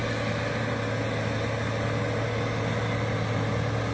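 Crawler dozers' diesel engines running steadily, a low even drone.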